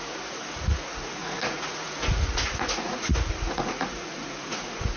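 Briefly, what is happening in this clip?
Irregular sharp clicks of small hand pliers and wire cutters working the stripped conductors of a thin audio cable, twisting two wires together, with soft knocks of handling in between.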